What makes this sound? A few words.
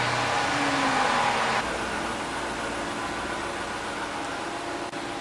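car engine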